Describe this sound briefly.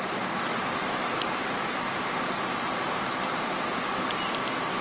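Steady drone of fire apparatus engines running their pumps at a working fire, unchanging throughout with a few faint clicks.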